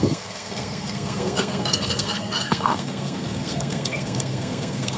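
Light metallic clinks of a spanner and steel parts on the steel end cap of a hydraulic jack being unbolted, over a steady low engine hum.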